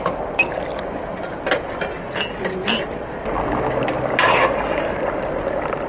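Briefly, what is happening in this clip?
A metal utensil clanking and scraping against a large stock pot and a metal bowl as boiled lamb pieces are lifted out of the broth and dropped into the bowl, with broth splashing and dripping. The clanks come irregularly, a dozen or more, some of them sharp.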